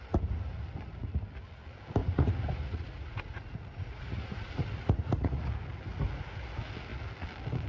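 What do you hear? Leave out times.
Fireworks display: many sharp bangs and crackles from aerial shells and ground fountains, coming in quick irregular runs.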